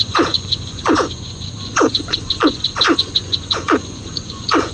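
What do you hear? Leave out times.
Night chorus of frogs.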